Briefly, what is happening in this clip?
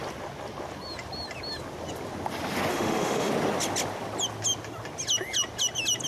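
Common mynas calling as they fight: harsh calls in fast runs of about nine evenly spaced notes, with scattered squawks between them.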